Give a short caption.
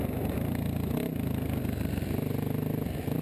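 Dirt bike engine running under way, revving up and down again and again as the throttle is worked.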